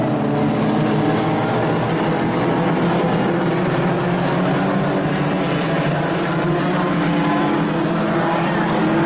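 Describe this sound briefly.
Several compact tuner-class race cars running in a pack on a dirt oval, their engines revving up and down together as they lap.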